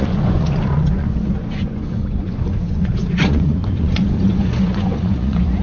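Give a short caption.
Boat engine running steadily under way, with wind and water noise over it and a few sharp slaps or knocks.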